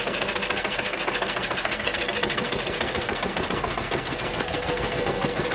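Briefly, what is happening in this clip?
Vintage tractor engine running under way, a fast, even putter of firing strokes that carries on throughout.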